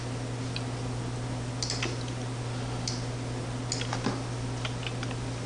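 Computer mouse clicks, a dozen or so short, irregular clicks spread through, over a steady low electrical hum.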